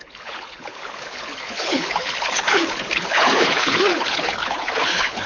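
Seawater splashing and sloshing as swimmers thrash at the surface beside a boat, with small waves lapping. It builds up quickly after a sudden start, with the heaviest splashing in the middle.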